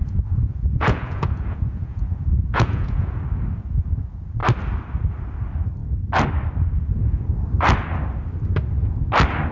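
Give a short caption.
Mortar fire.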